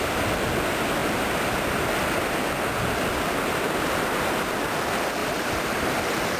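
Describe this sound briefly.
Ocean surf washing and breaking in the shallows, a steady even rush of water.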